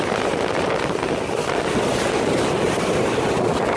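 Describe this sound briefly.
Heavy wind buffeting the microphone over the rush and slap of choppy water against a moving motorboat's hull.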